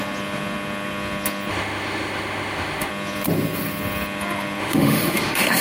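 Steady electrical mains hum from an arc welder, broken by a few sharp crackles as the welding rod strikes an arc to tack rusty chain links onto a steel disc: one about three and a half seconds in and a cluster near the end.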